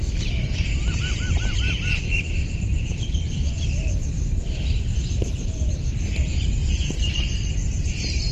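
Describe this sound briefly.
Small birds chirping and twittering over a steady low background rumble.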